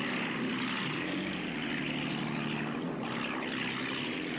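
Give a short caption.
Motorboat engine running steadily over rushing, splashing water.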